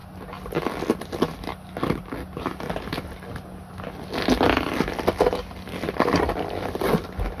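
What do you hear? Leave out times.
Mitsuuma black glossy rubber boots squeaking and scraping in irregular bursts as they are rubbed together, flexed and worked off the feet.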